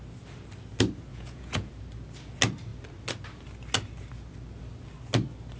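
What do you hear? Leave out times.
Stiff chrome trading cards being moved one by one through a hand-held stack, each card giving a short sharp click.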